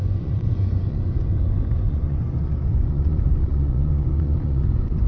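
Steady low rumble of a car on the move: road and engine noise while driving.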